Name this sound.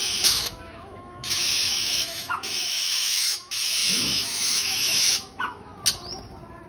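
bird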